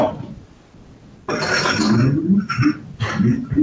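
A short, sharp burst right at the start, then from about one and a half seconds in, glassware clinking and clattering as a shot glass is fetched.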